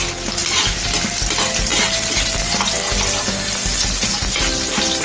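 Minced garlic sizzling in hot oil in a metal wok, stirred with a metal ladle that scrapes the pan in repeated strokes.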